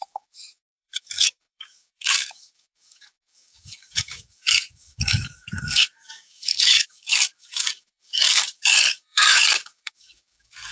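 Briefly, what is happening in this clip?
Small steel trowel scraping wet cement grout across a concrete floor crack and against a metal pan, in runs of short scraping strokes separated by pauses.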